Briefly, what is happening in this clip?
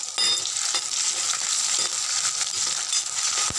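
Oil sizzling steadily in a metal kadhai as cumin seeds, chopped red chillies and sliced garlic fry for a tempering. A spoon stirs them, clicking sharply against the pan a few times.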